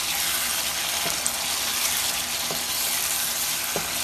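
Goat ribs in masala sizzling as they fry down in a non-stick wok, stirred with a wooden spatula that knocks against the pan about three times. This is the bhuna stage, with the meat already tender and being browned in the thickening masala.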